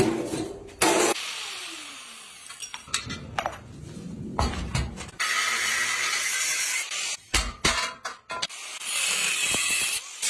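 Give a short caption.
Angle grinder grinding a steel electric-scooter frame in several bursts of steady high-pitched grinding.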